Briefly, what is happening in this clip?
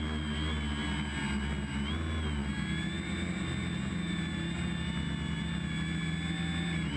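Quadcopter's electric motors and propellers whining loudly, heard from the on-board camera.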